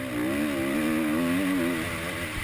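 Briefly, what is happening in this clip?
Dirt bike engine revving hard and easing off in repeated surges as it accelerates out of turns along a motocross track, heard from the rider's helmet. Occasional sharp knocks and clatter.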